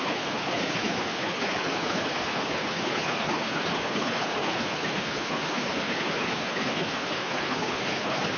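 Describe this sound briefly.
Artificial rock waterfall splashing steadily over stone ledges into a shallow pond.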